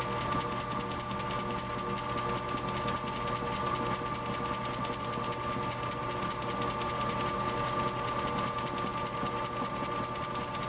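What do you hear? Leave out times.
Vernon metal lathe running with a steady gear whine and hum while a carbide insert turns the chrome off a steel socket extension.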